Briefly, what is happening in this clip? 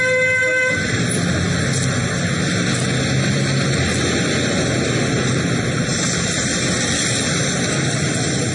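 Street traffic noise.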